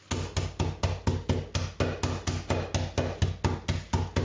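A drinking glass pounding hazelnuts in a plastic bag against a stone countertop, sharp, regular blows at about four a second that crack the nuts into small pieces.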